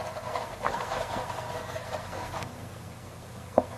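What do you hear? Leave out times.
Soft pastel stick scratching and rubbing across textured pastel paper in continuous strokes, with a few sharp clicks.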